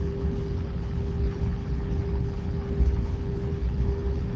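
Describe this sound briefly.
Cabin noise inside an Airbus A319: a steady held hum over a low, uneven rumble, with no build-up of engine power.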